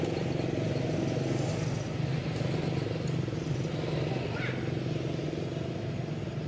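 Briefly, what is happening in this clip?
A motor vehicle's engine running steadily with a low hum.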